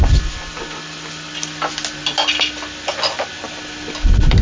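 Cut pine wood parts being handled and set on a wooden workbench: a heavy knock at the start and another about four seconds in, with light taps and clicks of wood on wood between them.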